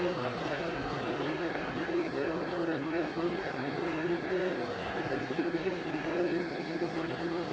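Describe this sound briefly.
Boeing 767-400ER's General Electric CF6-80C2 turbofans running at taxi power as the airliner rolls past, a steady jet hum with a clear mid-pitched tone held throughout.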